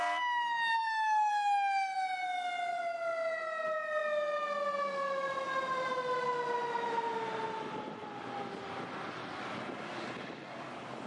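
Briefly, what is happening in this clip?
Fire engine siren wailing.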